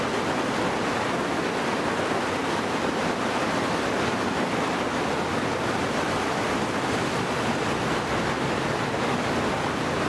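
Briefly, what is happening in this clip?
Steady, unbroken rush of whitewater from a standing river wave breaking over a whitewater-park feature, with the river flowing at about 2100 cfs.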